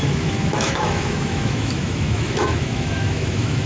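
Cooking at a steaming noodle pot: a steady low rumble with two sharp knocks of a utensil against the pot, about a second in and again a little past halfway.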